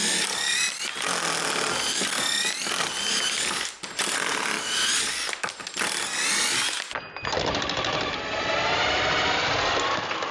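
Two DeWalt cordless impact drivers, a 20 V DCF787 and a 12 V DCF801, running in repeated bursts as screws are backed out of a wooden beam: each burst a rising motor whine over the rapid rattle of the impact hammer.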